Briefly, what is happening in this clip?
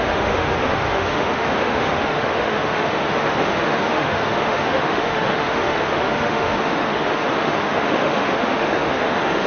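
Fast, flood-swollen river current rushing steadily.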